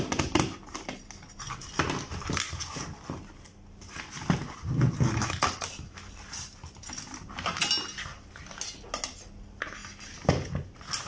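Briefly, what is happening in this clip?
Parts of a plastic fan heater being handled and taken apart: irregular clicks, knocks and clatter of the hard plastic housing, the wire-coil heating element and its wiring being moved about.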